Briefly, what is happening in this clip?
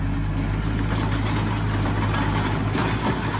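Komatsu D20P bulldozer's diesel engine running at a steady speed.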